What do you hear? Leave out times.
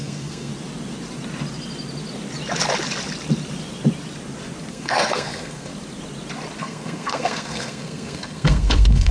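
A hooked largemouth bass splashing at the surface during the fight.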